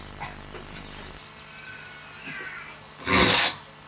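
A single loud, breathy burst of air close to the microphone, about half a second long, a little after three seconds in, against low room noise.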